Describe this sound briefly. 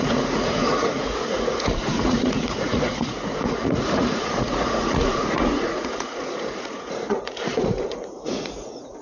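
Mountain bike riding down a dirt trail.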